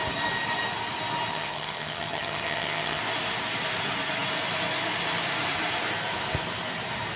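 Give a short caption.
Sawmill band saw running steadily as its blade cuts through meranti timber.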